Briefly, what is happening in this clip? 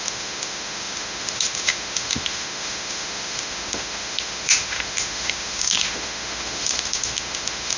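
Hand lotion squishing between hands as they are rubbed, squeezed and interlaced: irregular wet, sticky clicks and crackles.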